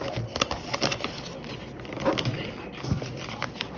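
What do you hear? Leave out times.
Sheet of origami paper being folded and creased by hand, crinkling and rustling with scattered crisp crackles.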